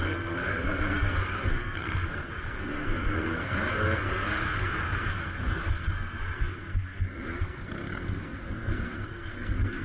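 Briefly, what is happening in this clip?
KTM 200 XC-W's two-stroke dirt-bike engine, heard from the rider's own helmet camera, revving up and down constantly as the throttle is worked over rough trail, with knocks from the bike over the ground.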